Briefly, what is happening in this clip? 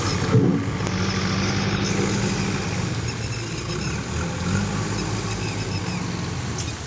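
Diesel farm tractor engine running steadily as it pulls a soil-laden trolley along a rough dirt track.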